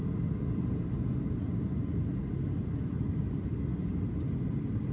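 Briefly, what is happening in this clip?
Steady low rumble of a Boeing 737 in flight: engine and airflow noise, unchanging throughout.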